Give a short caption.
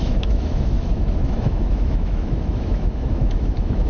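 Strong blizzard wind buffeting the microphone: a loud, steady low rumble.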